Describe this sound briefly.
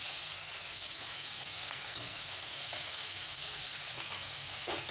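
Turmeric-rubbed whole fish frying in hot oil in a kadai, a steady loud sizzle.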